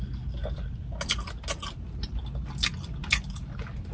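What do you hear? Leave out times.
A person chewing and biting food close to the microphone, with irregular soft clicks and crunches from the mouth.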